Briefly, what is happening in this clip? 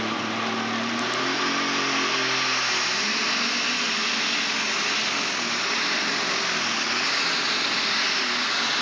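Super stock pulling tractor's engine running at full power under load during a pull, a loud continuous drone whose pitch wavers up and down.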